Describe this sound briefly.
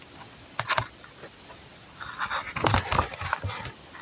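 Rawhide being cut into a thin lace on an adjustable strip cutter (sacatientos) set to its finest width: a few small clicks and handling rustles.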